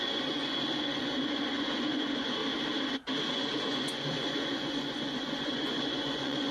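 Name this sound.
freight train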